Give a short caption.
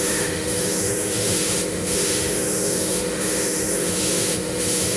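Compressed-air spray gun hissing steadily as it sprays wood sealer, over a steady hum from the air compressor.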